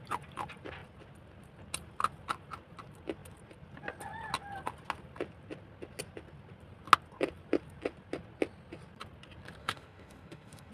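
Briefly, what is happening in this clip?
Close-miked biting and crunching of dry Hyderabadi khadi clay chunks: a run of sharp, irregular crisp crunches.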